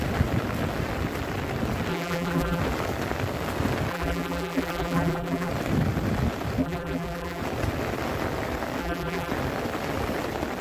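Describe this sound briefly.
Heavy rain falling steadily on the tent's fabric, heard from inside the tent.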